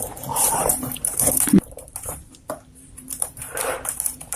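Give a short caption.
Rolled newspaper tubes rustling and scraping as they are pushed and pulled through a woven paper-tube border, in irregular bursts with a few sharp clicks.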